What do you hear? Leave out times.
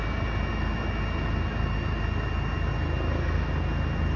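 Helicopter heard from inside the cabin in flight: a loud, steady rumble from the engine and rotor with a few thin, steady high whines over it.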